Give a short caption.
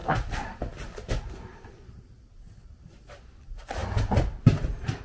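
A German shepherd walking on a wooden floor, its claws and feet clicking and tapping in irregular steps.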